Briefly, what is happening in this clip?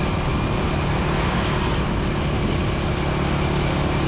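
Motorbike engine running steadily while riding, with the rush of wind over the microphone.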